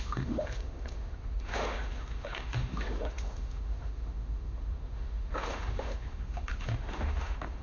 H2Orchester des Mobilen Musik Museums - Instrument Plumps und Plopp Stäbe - temporärer Standort - VW Autostadt
weitere Informationen unter